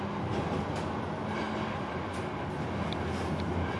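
Tram running along street rails, heard from inside the car near the driver's cab: a steady low rumble with a few faint light clicks.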